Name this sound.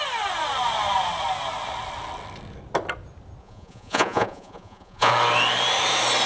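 miter saw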